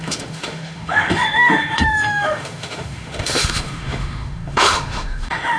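A rooster crows: one long call starting about a second in, and another crow beginning near the end. A few sharp knocks sound in between, the loudest about four and a half seconds in.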